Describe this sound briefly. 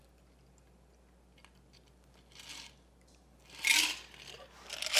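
A shaken cocktail being poured from a metal cocktail shaker into a martini glass, the cup held on as a strainer.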